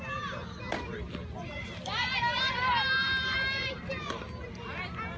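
A baseball bat strikes a pitched ball once with a sharp crack about a second in, and then several spectators shout and cheer together for about two seconds.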